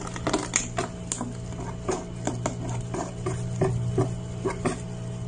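Wire balloon whisk stirring a milky soursop ice-cream base in a stainless steel bowl, its wires ticking faintly and irregularly against the metal, a few ticks a second.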